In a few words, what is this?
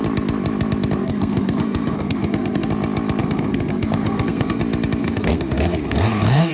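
chainsaw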